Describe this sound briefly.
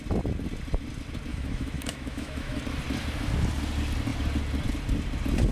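A car engine running, with a low rumble and occasional short knocks.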